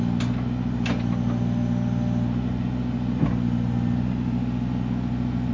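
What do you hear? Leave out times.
Takeuchi TB125 mini excavator's diesel engine running steadily, with several sharp clunks at intervals as the machine works.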